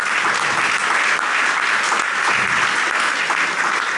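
Audience applauding: many people clapping together in a steady, dense patter.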